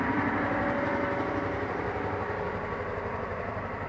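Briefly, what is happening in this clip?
Ontario Northland diesel passenger train moving slowly past: the coaches' wheels rolling on the rails over a steady diesel locomotive engine hum, slowly getting quieter.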